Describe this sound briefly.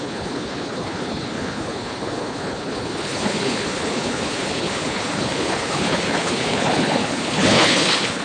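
Heavy storm surf.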